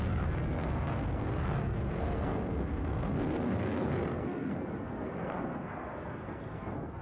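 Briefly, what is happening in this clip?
Twin General Electric F414 turbofans of an F/A-18E Super Hornet at full power with afterburner, a loud jet roar. As the jet passes, a sweeping whoosh falls and rises in pitch, with a crackle at its loudest.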